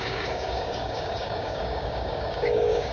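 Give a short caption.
Metal RC excavator's electric motors whining as the boom, arm and bucket move.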